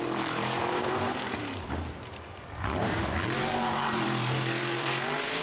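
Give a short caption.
Mud-bog buggy engines revving hard on launch in several surges, the pitch rising and falling again and again, over the hiss of spinning tyres throwing dirt.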